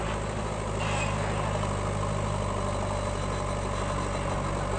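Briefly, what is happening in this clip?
Diesel engines of a JCB backhoe loader at work and a tractor beside it, running steadily, with slight changes in the engine note as the backhoe digs and swings.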